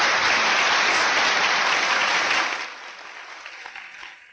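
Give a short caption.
Audience applauding in a hall.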